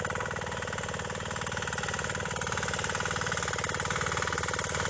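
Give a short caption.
Engine of a KK-CI300D 6 hp power weeder running steadily under load as its tines till the soil between crop rows.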